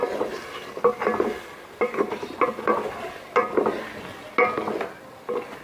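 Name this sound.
stirring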